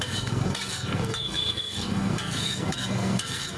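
Metal spatula clinking and scraping on a flat iron griddle (tawa), with repeated sharp strikes about two a second, over a steady low hum.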